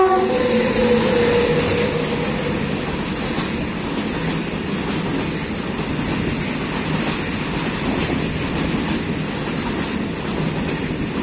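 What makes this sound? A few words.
freight train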